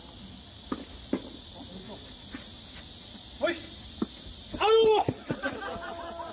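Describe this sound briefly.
Tennis balls struck by rackets in a doubles rally.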